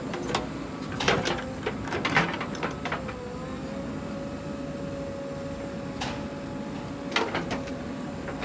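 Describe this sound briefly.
JCB 3DX backhoe loader's diesel engine and hydraulics running steadily with a constant whine that sags in pitch briefly a few times as the backhoe arm takes load.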